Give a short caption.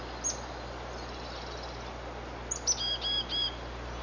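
Black-capped chickadee calling.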